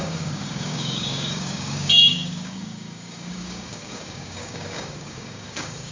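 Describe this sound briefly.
Street traffic: a vehicle engine runs steadily underneath.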